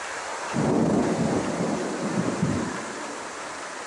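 A roll of thunder: a rumble builds about a second in and fades after about two seconds, with a couple of sharper cracks near its end, over a steady background hiss.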